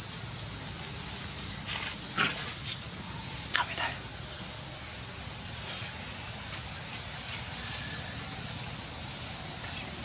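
Steady high-pitched drone of insects, with a single sharp click about three and a half seconds in.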